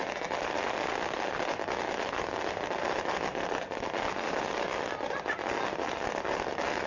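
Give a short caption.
Fireworks display: a continuous run of pops and crackles from small firework bursts, over the steady chatter of a large crowd of spectators.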